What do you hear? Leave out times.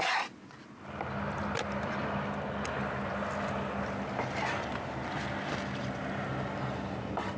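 Kitchen knife cutting eels on a wooden cutting board: sharp knocks of the blade on the board and a few longer scraping slicing strokes.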